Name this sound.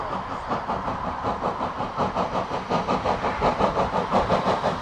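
steam train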